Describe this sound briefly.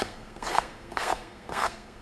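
A hand rubbing back and forth over shrink-wrapped cardboard card boxes.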